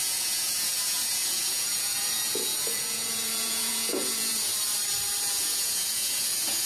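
Thick onion-tomato and curd masala frying in oil in a nonstick pan: a steady sizzle and crackle while a spatula stirs and scrapes through it. The masala is nearly cooked, the oil starting to separate from it.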